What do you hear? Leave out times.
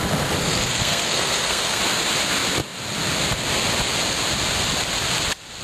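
Fireworks display going off in a dense, continuous barrage of bangs and crackling, rising and falling in loudness throughout.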